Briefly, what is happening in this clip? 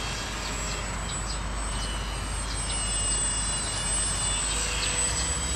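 Motor and propeller of a homemade radio-controlled model airplane in flight: a thin whine that rises and falls in pitch again and again.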